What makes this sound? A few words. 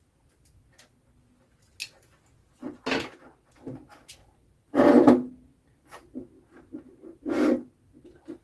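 screwdriver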